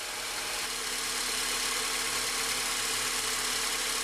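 A 2004 Honda Accord's 2.4-litre inline-four engine idling steadily at a fast idle of about 1,300 rpm while it warms up.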